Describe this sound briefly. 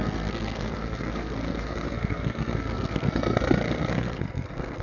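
Motorcycle engine running while riding.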